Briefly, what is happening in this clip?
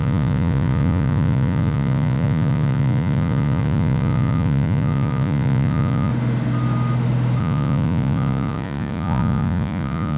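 Heavy diesel engines of road-resurfacing machinery, a cold milling machine and a Volvo L60G wheel loader, running in a steady low drone.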